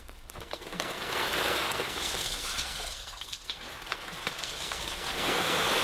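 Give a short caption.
A wheelbarrow load of gravel tipped out into a stream.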